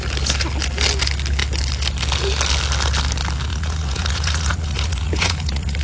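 Small plastic blind-bag packaging crinkling in irregular crackles as it is handled and worked open by hand, over a steady low rumble.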